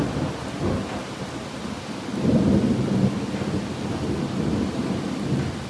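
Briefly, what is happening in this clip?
Thunder rolling over steady rain.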